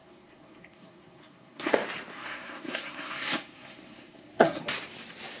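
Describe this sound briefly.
Packaging being handled during an unboxing: two spells of crinkly rustling.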